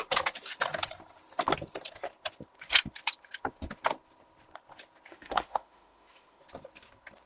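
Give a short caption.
Irregular wooden clacks and knocks as glued end-grain cutting-board strips are set against each other and clamped in pipe clamps.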